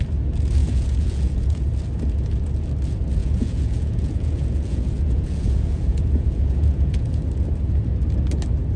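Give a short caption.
Road and engine rumble inside a car driving on a wet road.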